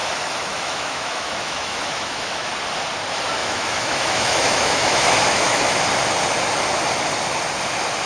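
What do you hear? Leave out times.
Pacific surf breaking and washing over a rocky shore, a steady rush of noise.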